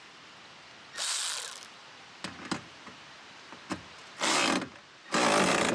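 Cordless power ratchet running in three short bursts, with a few clicks between them, as it tightens a nut on the bolt holding a mounting bracket to a solar panel's aluminium frame.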